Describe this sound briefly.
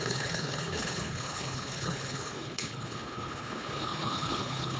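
Steady traffic noise from passing motorcycles and cars, with a few short clinks of a metal fork and spoon against a plate.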